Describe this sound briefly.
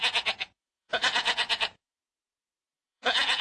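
Bleating.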